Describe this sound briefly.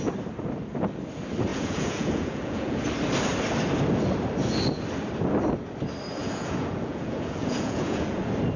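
Double-stack intermodal container train's well cars rolling past: a steady rumble with the clack of wheels and a few brief high wheel squeals.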